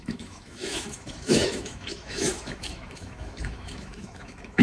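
Noodles being slurped and chewed, a few short noisy slurps with the loudest near the end.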